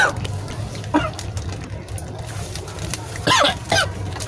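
A person's voice in short bursts without words: a brief one about a second in, then two louder ones close together near the end.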